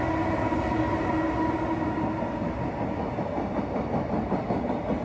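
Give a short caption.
Freight train rolling past, wheels clicking over the rail joints in rhythmic groups, with a steady ringing tone running through the noise.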